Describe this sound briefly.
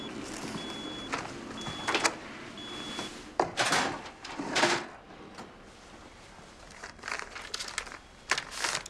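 Sheets of printer paper rustling and flapping in quick, short strokes as a stack is gathered from an office copier and leafed through.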